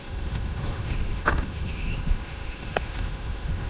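Songbirds chirping and twittering in short, rapid phrases, over a steady low rumble of wind, with two sharp clicks about one and two and a half seconds in.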